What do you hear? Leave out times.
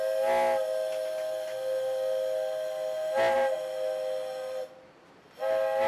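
Passing train's horn sounding a chord of several notes.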